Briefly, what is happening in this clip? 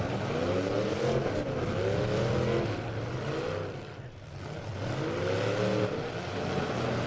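Engines of several demolition derby cars revving hard and dropping back again and again, their pitch sweeping up and down, as the cars shove and ram into one another.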